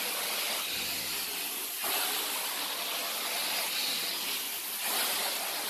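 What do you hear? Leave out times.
Carpet-cleaning extraction wand running over pre-sprayed carpet.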